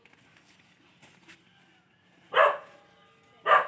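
A dog barking twice, the barks about a second apart and starting some two and a half seconds in.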